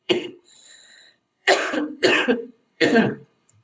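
A person coughing: one short cough just after the start, then three louder coughs in a row about half a second apart.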